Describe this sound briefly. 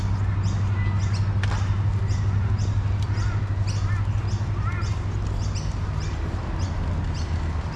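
Birds chirping and calling here and there over a steady low hum.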